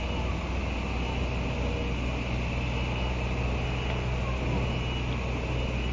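Steady low rumble of idling road traffic and engines.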